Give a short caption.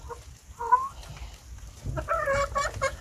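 Domestic hen clucking: a few scattered clucks.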